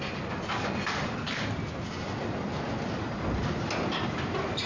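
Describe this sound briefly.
Hino diesel truck driving off a ferry's bow ramp, its engine running under a steady rumble, with repeated metal clanks and rattles as its wheels roll over the steel ramp plates.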